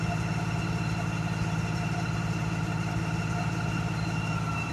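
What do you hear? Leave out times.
US Jetting 4018 sewer jetter (a 4000 psi, 18 gpm high-pressure water jetting unit) running steadily, its engine and pump making a constant drone with a steady whine.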